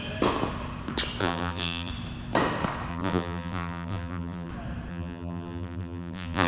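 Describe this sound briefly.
Tennis ball struck by racquets and bouncing on an indoor hard court during a rally: a series of sharp pops and bounces echoing in a large hall.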